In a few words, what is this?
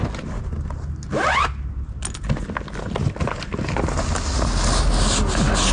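packraft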